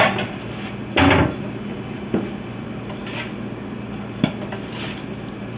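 Spatula and plate clattering against a pan as pancakes are lifted out: a loud clatter at the start, a sharp clank about a second in, then a few faint taps.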